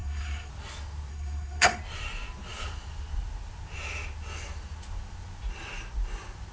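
A person breathing audibly, short hissy breaths in pairs every second or so, with a single sharp click about one and a half seconds in over a steady low hum.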